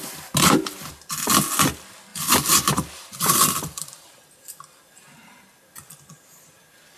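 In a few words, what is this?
knife chopping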